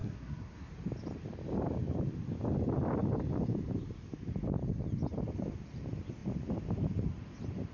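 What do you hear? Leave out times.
Outdoor ambience.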